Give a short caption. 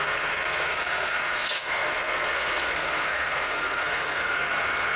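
Tractor-drawn Simon RPNA leek harvester running steadily as it lifts leeks and fills its bin, a continuous machine noise of engine and conveyors.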